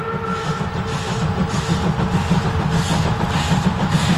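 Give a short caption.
DB class 64 steam tank locomotive 64 419 working a train.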